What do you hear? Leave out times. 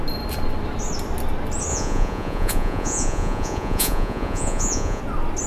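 Birds chirping: many short, high chirps in quick succession, over a steady low background hum.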